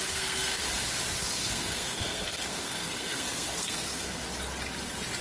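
Water poured in a steady stream from an electric kettle into a hot pan of fried masala and potatoes: a continuous splashing rush that slowly grows quieter.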